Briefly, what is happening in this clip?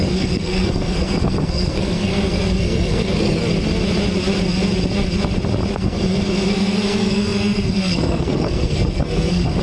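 Electric motors and propellers of a small remote-controlled aircraft, heard from the camera it carries: a loud, steady hum with a high whine, over wind rushing on the microphone.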